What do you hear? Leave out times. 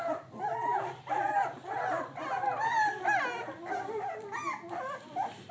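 Three-week-old pit bull puppies crying almost without pause in short, high-pitched squeals and whimpers that bend up and down in pitch.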